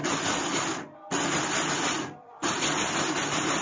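A bank of six 775 DC motors geared to one common shaft, running with a steady whir. The sound comes in runs of about a second, cutting out briefly twice before running on.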